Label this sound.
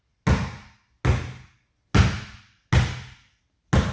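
basketball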